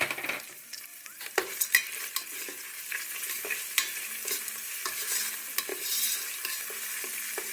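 Whole spices and cumin seeds frying in hot oil in a rice cooker's metal inner pot as they are tempered. A plastic spoon stirs them, with irregular scrapes and taps against the pot over a faint sizzle.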